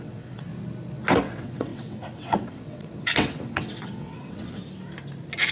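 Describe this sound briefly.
Sharp clicks and knocks of a soldering iron and a component against a circuit board during desoldering.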